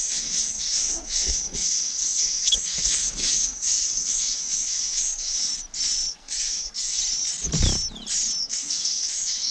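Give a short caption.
White-eye nestlings begging for food with short, high-pitched cheeps.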